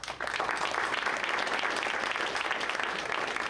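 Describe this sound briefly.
Audience applauding.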